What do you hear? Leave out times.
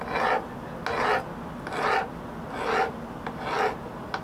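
Kitchen knife slicing grilled portobello mushroom caps against a wooden cutting board.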